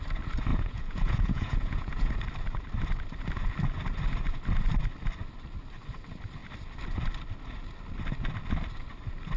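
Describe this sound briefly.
Mountain bike riding fast over a rough, stony dirt track: a low rumble of tyres and wind on the microphone, broken by frequent knocks and rattles as the bike jolts over stones.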